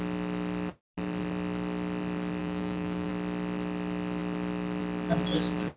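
Steady electrical hum, a low buzz made of several even tones, that cuts out completely for a moment about a second in. A faint short sound comes just before the end.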